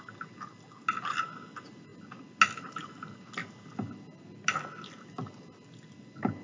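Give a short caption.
Chewing of chicken curry and rice, with irregular sharp clinks and scrapes of a metal fork against the plate as mouthfuls are scooped up.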